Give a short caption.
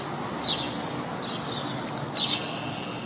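Small birds chirping in about four short runs of quick high notes over steady low street ambience.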